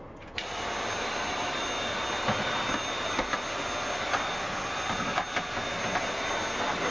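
A steady, even hiss with a faint high whine starts abruptly about half a second in and runs on, with a few light clicks over it.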